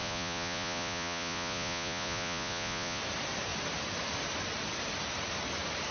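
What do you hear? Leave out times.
Kanyu Falls, a tall waterfall in full flow, its falling water making a steady rushing noise.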